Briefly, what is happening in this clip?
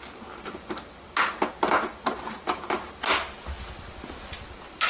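Hand screwdriver ticking quickly and lightly as it turns the screws holding the replacement control panel in the top edge of a Maytag dishwasher door.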